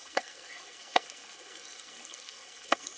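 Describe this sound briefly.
Water running in a steady trickle, with six sharp knocks at uneven intervals over it.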